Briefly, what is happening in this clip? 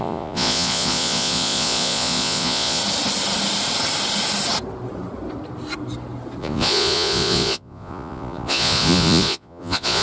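Power tools in a series of bursts that start and stop abruptly, among them a cordless drill driving into plywood in short spurts.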